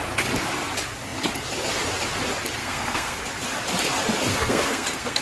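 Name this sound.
waves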